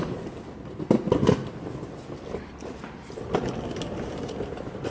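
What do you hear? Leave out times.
Rustling and scraping handling noise with a few sharp knocks as a handheld camera is moved around under a car. It comes in two stretches.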